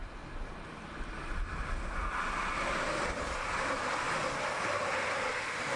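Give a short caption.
A eurobahn Stadler FLIRT electric multiple unit running past the platform.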